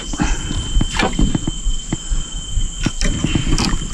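A hooked fish splashing at the water's surface beside an aluminium boat as it is drawn toward a landing net, with irregular knocks and clicks throughout.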